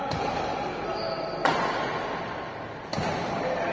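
Badminton rackets striking a shuttlecock in a rally, three sharp hits about a second and a half apart, ringing in a large echoing hall.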